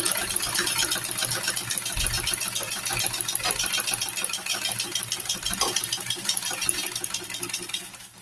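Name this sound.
sewing machine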